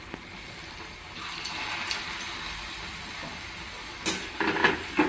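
Sweet corn vadas deep-frying in hot oil: a steady sizzle that grows a little louder about a second in, with a sharp click about four seconds in.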